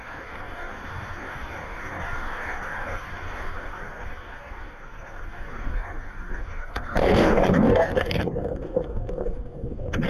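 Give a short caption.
Rushing white water churning around a kayak, heard close from a camera on the boat.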